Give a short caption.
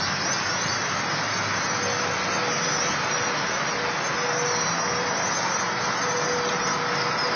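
A flock of birds chattering, many chirps overlapping in a continuous high-pitched din.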